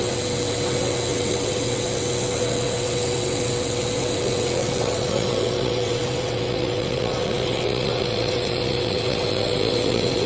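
Steady low electrical hum with a constant higher tone and a faint hiss, unchanging throughout.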